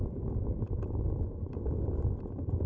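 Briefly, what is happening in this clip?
Wind rumbling on the handlebar camera's microphone, mixed with tyre noise and rattling from a mountain bike descending a dry dirt and gravel trail. Frequent sharp clicks and knocks from the bike and stones run through it.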